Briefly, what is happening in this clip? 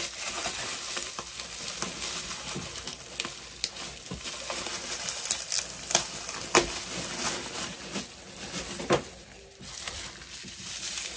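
Packaging crinkling and rustling as items are unwrapped by hand, with scattered sharp clicks.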